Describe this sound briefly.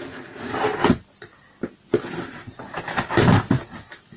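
Cardboard box being opened by hand: packing tape being cut and peeled off and the cardboard flaps scraping and rustling, in irregular rips, scratches and clicks.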